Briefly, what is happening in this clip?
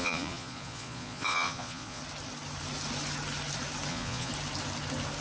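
Tomato purée sizzling in hot oil in a kadhai as a silicone spatula stirs it.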